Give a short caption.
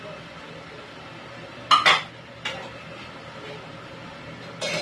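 Dishes being washed by hand at a sink: a few clinks and clatters of dishware and utensils knocking together.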